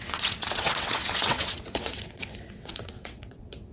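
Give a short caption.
Clear plastic wrapping crinkling and tearing as it is peeled off a canvas panel.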